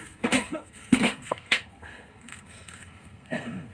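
Kitchen knife slicing through an onion onto a wooden chopping board: a quick run of sharp cuts and taps in the first two seconds, then another near the end.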